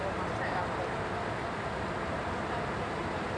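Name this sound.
bus engine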